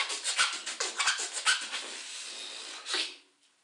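Beatboxing with a hand cupped over the mouth: a fast run of sharp clicks and scratch-like sounds with a few deep kick-drum thumps, then a held hiss for about a second. A last burst comes just after three seconds, and then the beatbox stops.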